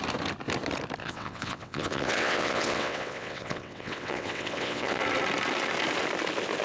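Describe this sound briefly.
Dry cat kibble poured from a paper bag onto a foam plate.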